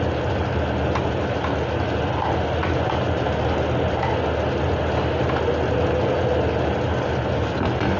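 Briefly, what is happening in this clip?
Cooking utensils knocking and clinking against a pan on the stove.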